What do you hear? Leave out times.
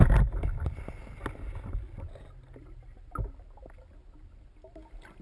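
Underwater sound picked up by a diver's camera: water moving past the housing with scattered clicks and knocks.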